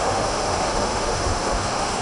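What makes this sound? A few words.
room noise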